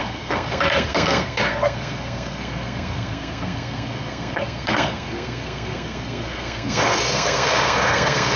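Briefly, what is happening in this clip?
Food-prep clatter on a wooden cutting board: a kitchen knife and hands knocking on the board, and bowls and plastic containers being handled, in scattered sharp knocks and clicks.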